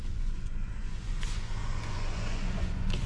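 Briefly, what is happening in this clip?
A car being driven: a steady low rumble of engine and road noise, with scattered faint clicks.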